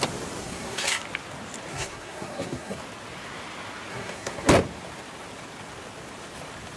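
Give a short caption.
Rain with a swelling low rumble of wind in the open air.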